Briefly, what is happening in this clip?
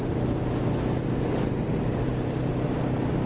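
Honda CB500X parallel-twin engine running under way, with wind rushing over the helmet microphone.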